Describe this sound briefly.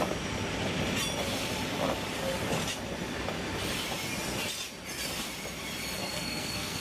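Loaded freight hopper wagons rolling past close by on a curve, their steel wheels squealing against the rails in steady high-pitched tones over the rumble of the running gear, with scattered clacks and knocks.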